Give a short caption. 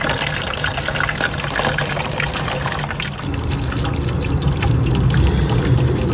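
Liquid mercury in glassware.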